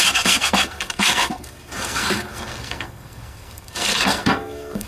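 Metal spatula scraping across a fireclay baking stone in several strokes as a flatbread dough is pushed onto it, with a sharp knock about four and a half seconds in.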